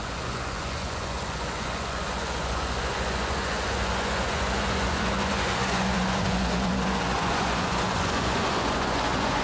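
Road traffic: a motor vehicle passes, its engine hum and tyre noise swelling to a peak about six and a half seconds in, then easing off.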